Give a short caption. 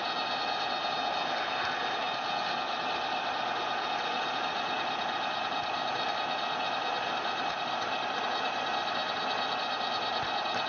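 Märklin gauge 1 V 100 model diesel locomotive running with its freight wagons, heard close up from the moving train: a steady motor-and-gear whine over the constant rolling rattle of wheels on the track.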